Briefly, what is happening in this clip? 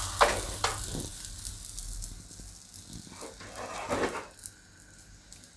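Water-wetted kulcha dough slapped onto a hot iron tawa.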